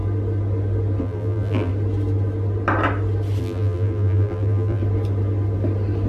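Spatula stirring fragrance into cold-process soap batter in a plastic jug, knocking against the jug's side, once just before two seconds in and once more sharply about three seconds in. A steady low hum sounds underneath.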